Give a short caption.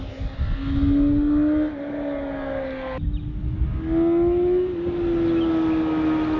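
Suzuki GSX-S750 motorcycle's inline-four engine running hard through a series of bends.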